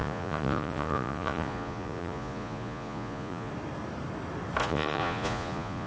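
A sharp thud from a gymnastics springboard take-off, then a second, lighter knock about half a second later as the gymnast lands in a split on the balance beam. Both come near the end of an otherwise quiet stretch.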